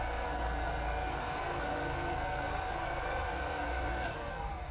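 Ibarmia B-35 pillar drill running with a steady whine from its motor and spindle drive. It is switched off with a click about three and a half seconds in, and the whine falls in pitch as the spindle coasts down.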